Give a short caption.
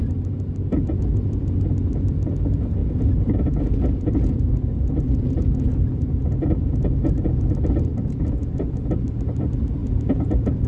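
Car engine and road rumble heard from inside the moving car's cabin.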